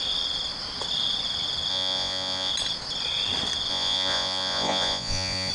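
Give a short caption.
Steady chorus of insects.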